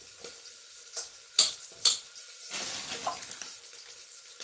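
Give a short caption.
Food frying in hot oil in a metal pan on a gas stove.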